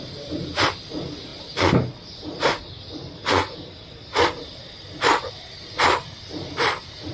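A woman blowing out sharp puffs of breath through pursed lips, about one a second, nine in all, as a breathing exercise: breathing in through the nose and blowing out through the mouth.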